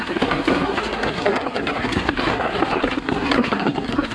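A bike being ridden down a leaf-covered dirt trail: tyres running through dry leaves and loose ground, with the bike rattling over bumps in a steady stream of fine ticks and clatter.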